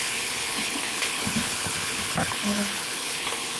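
Cubed pork shoulder sizzling as it browns in a hot pot: a steady frying hiss, with a few light clicks about one and two seconds in.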